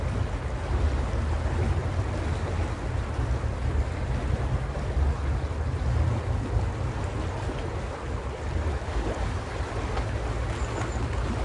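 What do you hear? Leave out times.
Fast-flowing river water rushing past the rocks along the bank, a steady even wash, with a steady low rumble underneath.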